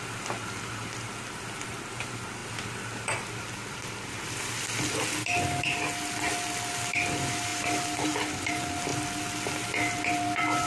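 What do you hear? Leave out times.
Sliced onions sizzling in hot oil in a large metal pot, stirred with a wooden spatula that clicks and knocks against the pot again and again.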